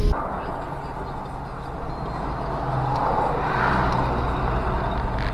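Steady noise of a vehicle driving, with a low engine hum under it, swelling slightly midway.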